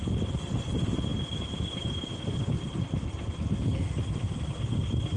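Motorcycle riding along a paved road: engine running under a dense, uneven low rumble, with a thin steady high-pitched whine above it.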